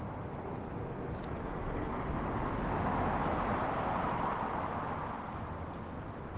under the high-speed road, Traffic sound
Zoom H2n MS+XY